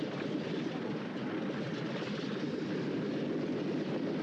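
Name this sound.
propeller airplane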